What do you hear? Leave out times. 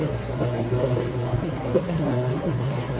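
A train passing on the adjacent track, heard from inside a sleeper compartment.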